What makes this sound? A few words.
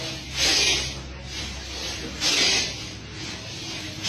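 zikr chant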